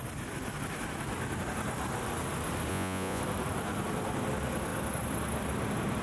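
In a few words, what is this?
traffic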